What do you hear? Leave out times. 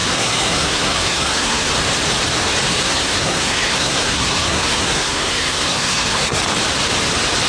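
Steady hiss of water outdoors, even and unbroken.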